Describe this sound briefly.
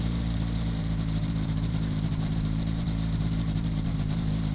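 Rotax 582 two-stroke twin on a newly built gyroplane running on its first start and turning the propeller.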